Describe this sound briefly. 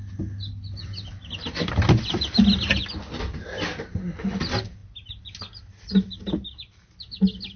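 A group of about three-week-old Easter Egger chicks peeping, with many short high, falling notes coming in quick runs, mixed with scattered rustles.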